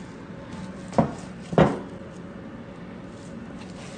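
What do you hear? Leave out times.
Hands kneading a sticky cheese-and-egg gnocchi dough in a bowl, with about six sharp knocks at irregular intervals as the dough and bowl are worked.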